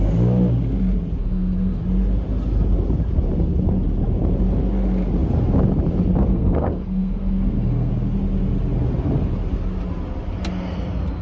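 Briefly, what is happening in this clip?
Datsun 720's Z18 four-cylinder engine running on a newly fitted MSD 6A ignition box, heard from inside the cab.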